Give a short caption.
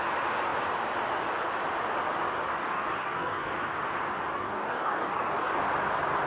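Rolls-Royce Trent 700-powered Airbus A330-243 airliner on final approach with landing gear down, a steady rushing jet roar.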